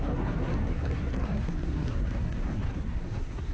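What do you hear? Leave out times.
Wind buffeting the microphone of a camera on a mountain bike descending at speed, a loud steady rumble with many small knocks and rattles from the bike on the trail underneath.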